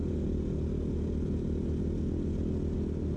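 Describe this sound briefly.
Honda CRF450L dirt bike's single-cylinder four-stroke engine running under way on the trail, its note shifting up and down with the throttle.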